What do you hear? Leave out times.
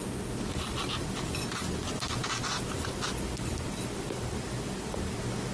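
Crisp toasted bread crackling and scraping as a fig and cheese toast is picked up and handled by hand, in two spells of sharp crackles.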